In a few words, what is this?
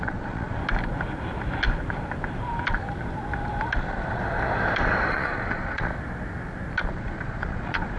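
roller skis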